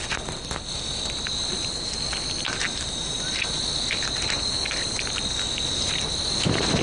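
A chorus of night insects making a steady, high-pitched trill, with scattered sharp clicks and a brief rustle near the end.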